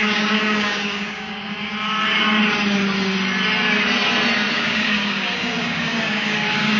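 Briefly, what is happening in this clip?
Engines of several racing karts running at high revs as they pass, their pitch rising and falling.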